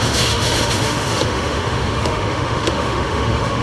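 Hot caramel hissing and sizzling violently as cream is poured into it in a stainless steel saucepan, the water in the cream flashing to steam; the crackling fizz is strongest in the first second or so, then settles into steady bubbling as it is stirred, over a constant low rushing noise.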